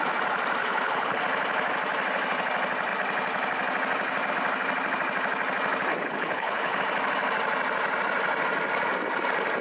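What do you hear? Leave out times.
A 2005 Yamaha Majesty 250C scooter's single-cylinder four-stroke engine idling steadily through an aftermarket muffler.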